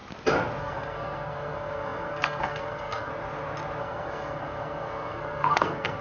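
Soft-serve ice cream machine starting up about half a second in and running with a steady hum while sorbet is drawn from its tap, with a few short clicks from the dispensing lever and cup.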